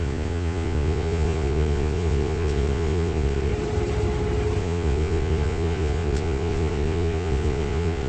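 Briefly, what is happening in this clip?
Combine harvester running under load while cutting soybeans, heard from inside the cab.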